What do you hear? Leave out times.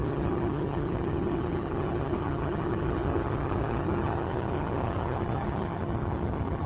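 Road traffic.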